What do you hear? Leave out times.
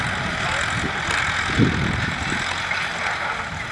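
Ford farm tractors' diesel engines working under load as they level soil, one pulling a disc harrow and one pushing earth with a front blade.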